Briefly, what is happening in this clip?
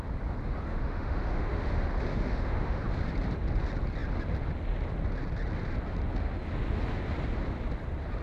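Airflow rushing over the camera microphone of a paraglider in flight: loud, steady wind noise that swells and eases a little.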